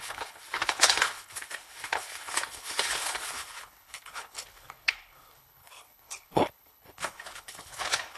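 Plastic powder pouch crinkling and rustling as it is handled and collagen powder is spooned into a ceramic mug, then a few light clicks of the spoon and mug near the end.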